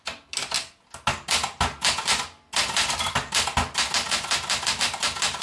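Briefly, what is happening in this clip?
Olympia Splendid 33 manual portable typewriter being typed on.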